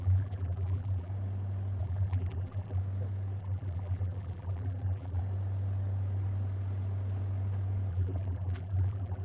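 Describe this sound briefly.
A steady low hum at an even level, like a running motor or fan.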